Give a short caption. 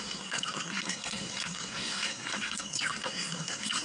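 A person chewing mouthfuls of glass noodles, with scattered small clicks of a fork against the bowl over a faint steady hiss.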